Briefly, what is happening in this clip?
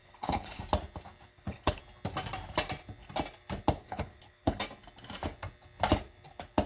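Hand-cranked rotary food mill being turned over a metal bowl: the blade scrapes and clicks against the perforated disc in irregular strokes as tomatoes are pressed through.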